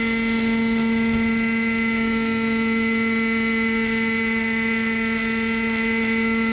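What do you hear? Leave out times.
Thunder Tiger Raptor 30 RC helicopter's small two-stroke glow-fuel engine and rotor running as it hovers low over the ground: a loud, steady whine that holds one pitch.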